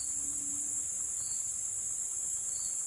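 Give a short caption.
A steady, high-pitched chorus of insects.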